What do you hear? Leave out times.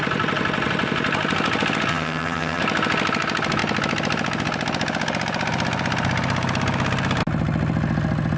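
Two-wheel walking tractor's single-cylinder diesel engine running steadily while pulling a loaded cart.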